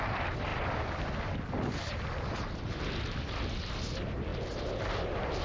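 Wind buffeting a GoPro Hero9's microphone at skiing speed, a loud steady rumble, with the hiss and scrape of skis on hard-packed, chopped snow rising and falling as the skier turns.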